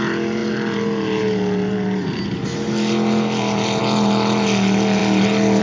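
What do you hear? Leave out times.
Big-block Ford V8 in a lifted old-body-style Ford pickup running hard at a steady pitch as it churns through a mud bog.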